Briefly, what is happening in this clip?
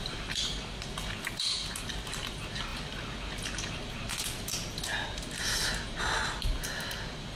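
Boiled crawfish shells cracking and snapping as they are twisted apart and peeled by hand: a run of short, sharp cracks and crunches.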